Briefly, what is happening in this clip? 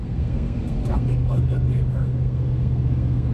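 Car interior noise while driving: a steady low road rumble under a droning engine tone.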